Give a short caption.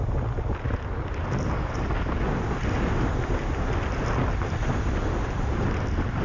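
Wind buffeting the microphone of a road bike racing at speed: a loud, steady low rumble with a rushing hiss above it.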